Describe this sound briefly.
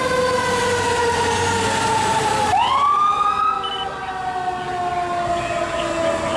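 Fire department emergency vehicle siren on wail as the units respond.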